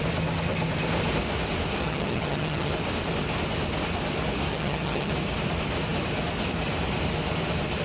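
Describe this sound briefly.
Wire-fed screw-making machine running: a loud, continuous mechanical clatter of fast repeated strokes.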